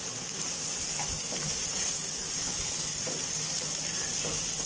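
Eggs and chopped vegetables sizzling in oil as they scramble in a pan, stirred with a wooden spatula: a steady hiss with faint scrapes and taps of the spatula.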